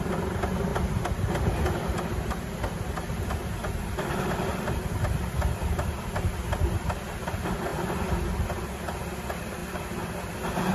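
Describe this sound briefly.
Steam rotary snow plough R12 working through deep snow: fast, even steam exhaust beats with a steady steam hiss.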